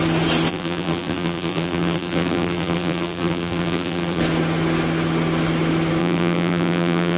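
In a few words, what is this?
wrapping paper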